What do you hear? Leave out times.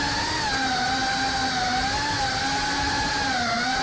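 FPV quadcopter's brushless motors and propellers whining loudly, the pitch rising and falling as the throttle changes.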